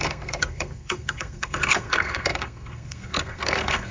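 Rusty metal hasp latch on wooden shed doors being worked by hand: a run of small, irregular metallic clicks and rattles.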